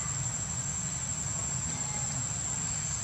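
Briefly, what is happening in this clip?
Outdoor ambience.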